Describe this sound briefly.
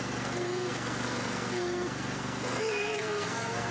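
Snapper riding lawn mower's engine running as the mower is driven on its newly fitted hydrostatic transaxle.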